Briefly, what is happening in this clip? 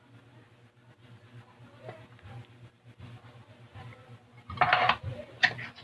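Eggs tapped and cracked on the rim of a glass bowl and a fork knocking against the glass: a scattered series of sharp clicks and knocks.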